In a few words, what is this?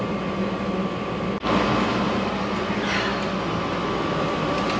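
HVAC unit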